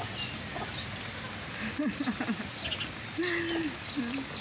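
Small birds chirping, with a few short clucks from chickens about two seconds in and again near the end.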